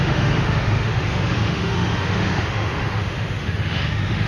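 ATV (quad bike) engine running steadily at low speed through a flooded, muddy track, with a rough rushing noise of wind and wheels over it; the engine eases slightly around the middle.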